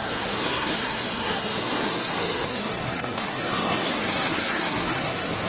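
Rough sea: seawater washing across a ship's steel deck and waves breaking against the hull, a steady rushing noise that turns a little duller about three seconds in.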